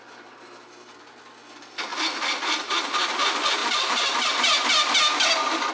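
Drill press motor running with a steady hum; about one and a half seconds in, a 2 3/8-inch hole saw bites into a steel square tube and cuts with a loud, rapid chattering screech, which stops suddenly about four seconds later. The drill press struggles with the cut.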